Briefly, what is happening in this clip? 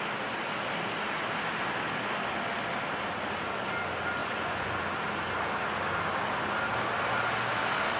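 Airliner engines running at a distance.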